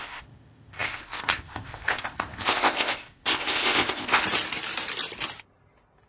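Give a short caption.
Baking paper crinkling and rustling with dense crackles in three long stretches as the sponge cake in its square metal ring is turned over onto a wire cooling rack.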